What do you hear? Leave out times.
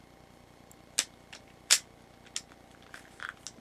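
Metallic clicks and clinks of brass-cased cartridges being pushed into the chambers of a Marushin Taurus Raging Bull gas revolver's cylinder: about a dozen sharp clicks at irregular intervals.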